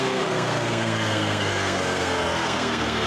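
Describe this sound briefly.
Motor scooter engine revved and held at a steady raised speed through an exhaust whose catalytic converter is clogged with carbon: the note vibrates and cannot rev out freely.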